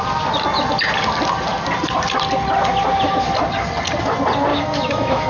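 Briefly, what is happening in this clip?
Chickens clucking, with scattered short sharp clicks.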